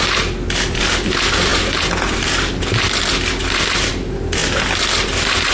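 Many press camera shutters firing in quick, irregular bursts of clicking.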